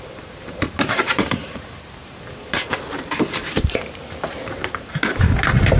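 Printed paper cards and booklets being handled and flipped through by hand: crisp rustles and taps of paper, with a heavier, lower handling rumble lasting over a second about five and a half seconds in.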